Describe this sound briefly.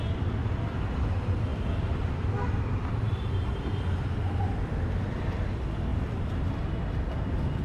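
Busy city street traffic: a steady rumble of engines with repeated short horn toots, and the voices of people nearby.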